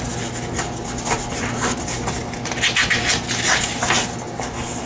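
A paper page of a picture book being turned by hand: faint rustling and brushing of paper, a little louder about three seconds in.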